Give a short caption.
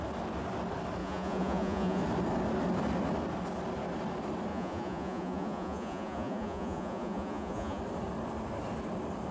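MTR M-Train electric multiple unit running through an underground station without stopping, a continuous rumble of wheels on rail with some clickety-clack, heard through the platform screen doors.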